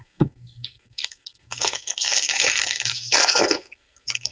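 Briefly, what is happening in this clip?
Plastic trading-card packaging crinkling and crackling as a pack of hockey cards is opened and handled.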